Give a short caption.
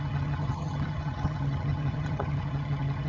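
Ram pickup truck idling steadily.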